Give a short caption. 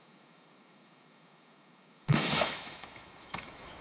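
Three rifle shots.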